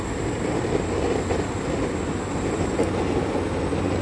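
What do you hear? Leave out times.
Handheld butane flame torch on a gas canister burning steadily, its flame played over charcoal to light it.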